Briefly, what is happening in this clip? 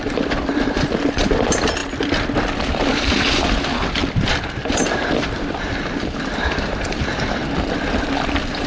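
Mountain bike ridden along a bumpy dirt trail covered in fallen leaves. The tyres roll on steadily.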